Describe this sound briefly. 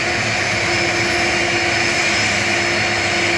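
Boeing 747's jet engines running, a loud, steady rush with a low hum and a higher whine over it, as the airliner moves along the runway.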